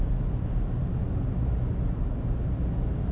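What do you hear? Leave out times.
In-cabin sound of a Mitsubishi Space Star 1.2 MIVEC three-cylinder engine pulling steadily at cruising speed, with tyre and road noise from a wet road.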